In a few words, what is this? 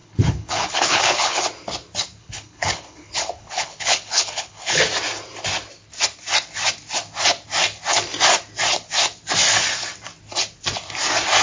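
spatula mixing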